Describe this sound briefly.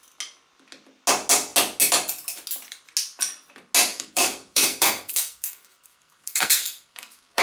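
Hatchet chopping and splitting small wooden boards on a stump chopping block: a long run of sharp chops and splitting cracks.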